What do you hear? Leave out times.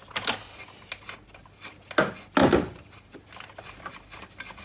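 Hand-tool work in an engine bay: irregular clicks and metal clinks of a ratchet spanner working a nut under a plastic intake manifold.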